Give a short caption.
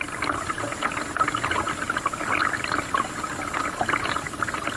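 Lake water lapping and splashing against the hull of a small paddle boat: a steady run of small splashes with no let-up.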